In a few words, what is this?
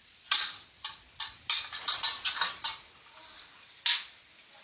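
spoon and pot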